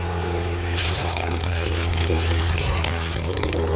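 Spinning reel being cranked, its rotor whirring and clicking as line is reeled in, over a steady low rumble.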